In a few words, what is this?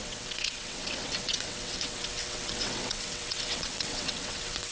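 scope turret cap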